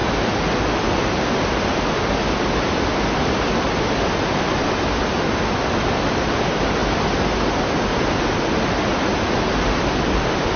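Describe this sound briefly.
Foaming wake churned up behind a cruise ship by its azipod thrusters: a steady rushing of water.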